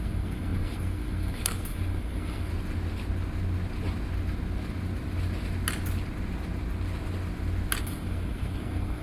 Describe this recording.
Next to the pier, Hot weather, Traffic Sound